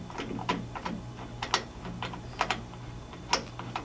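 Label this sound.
wheel nut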